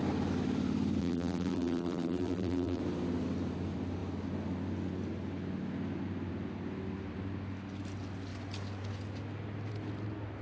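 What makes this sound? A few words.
vehicle engine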